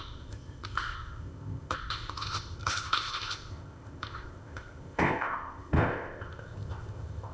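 Clicks, taps and knocks of a fingerprint door lock's front panel and its small parts being handled and fitted on a desk, with two louder knocks about five and a half seconds in. Near the end, a cloth rubs over the panel.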